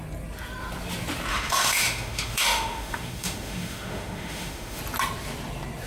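Hard plastic parts of a solar LED lamp clicking and knocking as the clear cover is handled and fitted onto the housing: a cluster of clacks about one and a half seconds in, the loudest a moment later, then a few lighter clicks.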